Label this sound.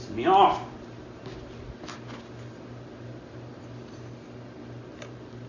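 metal clicks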